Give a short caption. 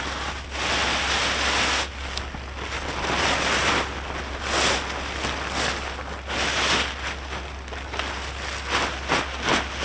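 Featherstone UL Peridot 2P tent's rainfly fabric rustling and crinkling as it is unfolded and shaken out, in uneven surges.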